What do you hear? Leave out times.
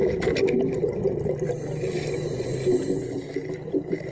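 Diver breathing through a regulator, heard underwater.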